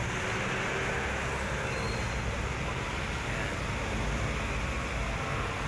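Steady outdoor road-traffic noise, a low rumble with a hiss, that drops out abruptly for a moment near the end.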